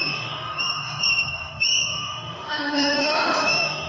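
Chalk squeaking on a chalkboard while words are written: several short, high squeals, each a fraction of a second to about a second long, with voices murmuring underneath.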